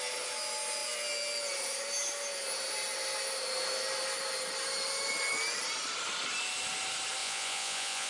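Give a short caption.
Benchtop table saw cutting a thick plank of hard wood in a shallow pass: a steady rushing hiss of blade through wood over the motor's whine.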